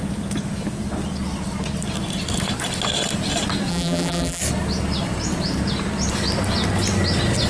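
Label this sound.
bird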